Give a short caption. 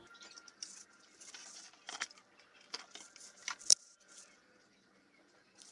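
Sharp clicks and knocks of a CRT TV's circuit board and tools being handled on a workbench.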